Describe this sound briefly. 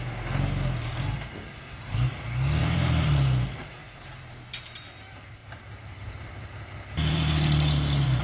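Komatsu D51PX crawler dozer's diesel engine at work, its pitch rising and falling as it revs up and eases off while pushing stone.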